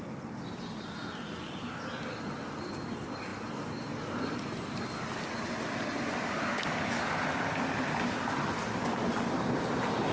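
Rumble of an approaching vehicle, growing steadily louder, with one faint click about six and a half seconds in.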